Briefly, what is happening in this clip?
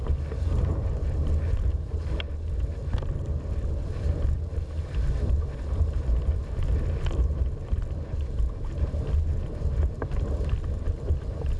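Wind blowing hard across the microphone of a camera mounted on a windsurfer's boom, a loud steady low rumble, with water rushing under the board as it sails.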